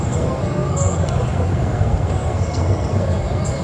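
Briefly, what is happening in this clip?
Outdoor bird sounds: short high chirps scattered throughout over a steady low rumble.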